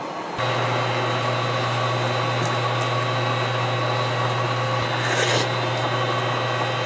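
Dumplings boiling in a pot of broth on a Samsung induction cooktop: water bubbling over the cooktop's steady electrical hum, starting about half a second in, with a brief hiss about five seconds in.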